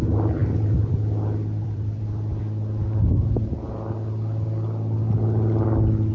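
Extra 300 aerobatic plane's six-cylinder Lycoming engine and propeller droning steadily overhead. Wind buffets the microphone in low rumbling gusts, strongest about halfway through.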